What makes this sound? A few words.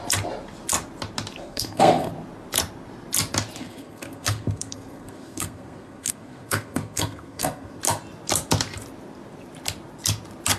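slime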